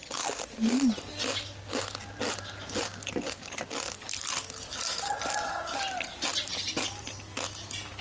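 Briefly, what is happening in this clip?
Close-miked crunching and chewing of crispy pork rind, with many sharp crackles in quick succession as it is bitten and ground between the teeth.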